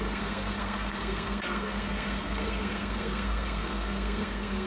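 Chola puri deep-frying in hot oil with a steady sizzle as a perforated steel skimmer presses it under. A single sharp click comes about one and a half seconds in.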